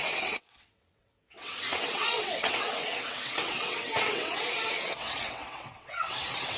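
Battery-powered remote-control stunt car (Monster Tornado Extreme 360) running, its small electric motors and plastic gears whirring in bursts, with faint child voices behind. The sound cuts out completely for about a second near the start and dips again near the end.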